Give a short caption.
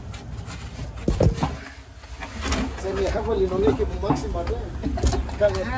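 Knocks and scraping as a person and camera are lowered on a rope down a timber-lined well shaft, brushing the wooden walls, over a low rumble.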